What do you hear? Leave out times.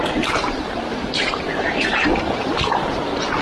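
Water splashing with many sharp knocks close to the microphone while a hooked coho salmon is fought in a shallow stream.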